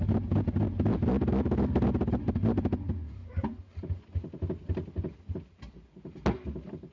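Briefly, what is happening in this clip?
Honda B20Z 2.0-litre four-cylinder engine running roughly and misfiring.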